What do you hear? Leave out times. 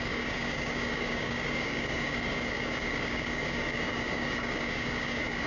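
Air-conditioner condensing unit running during a manual pump-down, its compressor and condenser fan giving a steady hum with a constant high whine while the contactor is held in by hand.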